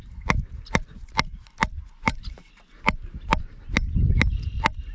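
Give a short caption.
A wooden branch striking the top of a homemade galvanized-steel angle-iron rod holder, hammering it into the ground.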